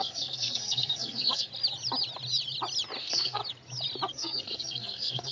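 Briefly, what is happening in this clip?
A flock of young chicks peeping continuously, a dense chorus of many short high-pitched peeps overlapping, with frequent sharp taps of beaks pecking at the feed trough. A steady low hum runs underneath.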